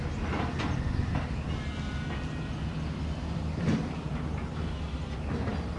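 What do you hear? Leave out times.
Diesel engine of a backhoe excavator running steadily while it digs and clears brush, with irregular knocks and clanks from the work.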